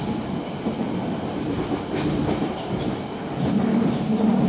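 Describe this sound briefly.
London Underground Central Line 1992 Stock train pulling away from a station, heard from inside the carriage. The traction motor whine rises steadily in pitch as the train accelerates, over a rumble of wheels on track that grows louder, with scattered clacks from the rails.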